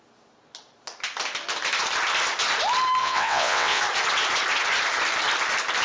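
Audience applause at the end of a stage scene: after a brief quiet it starts about a second in, builds quickly into steady clapping and holds. Two drawn-out high calls rise above the clapping, one about three seconds in and a shorter one near the end.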